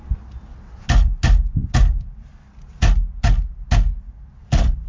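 Steering wheel of a Subaru WRX being banged by hand to free it from the steering column once the centre nut is off: nine hard thumps in three quick sets of three.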